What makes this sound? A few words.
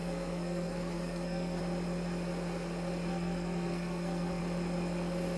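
rotary tool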